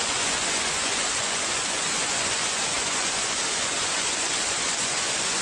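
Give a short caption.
Steady rushing noise of motor exhaust and airflow picked up by a camera riding on a large high-power rocket as it climbs.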